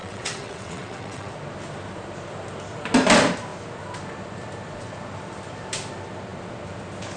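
Steady restaurant-kitchen background noise, with one loud knock or clatter about three seconds in and a few faint clicks.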